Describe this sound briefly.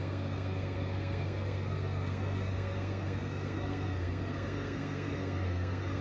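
JCB 432ZX wheel loader's diesel engine running steadily under load, with a wavering whine above the drone.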